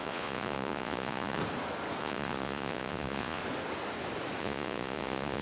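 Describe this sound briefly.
Sea waves breaking on a beach: steady surf that swells and eases.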